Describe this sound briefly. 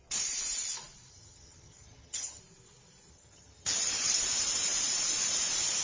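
Stovetop pressure cooker's weighted whistle lifting and venting steam under pressure: a short loud hiss, a brief puff.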